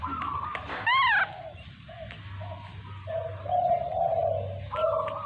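Repeated low cooing calls, each held about a second, with one short, high call that rises and falls about a second in.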